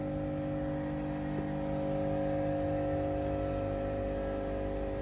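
ENSHU E130 vertical machining center running behind its closed enclosure: a steady mechanical hum holding several pitches.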